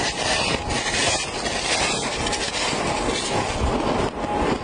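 A person biting into a handful of packed snow and chewing it close to the microphone: continuous loud crunching.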